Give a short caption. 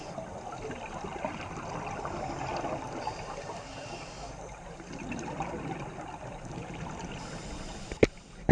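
Underwater sound on a scuba dive.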